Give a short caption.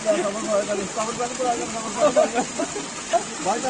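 Water from a small natural spring falling steadily over rocks and onto cupped hands.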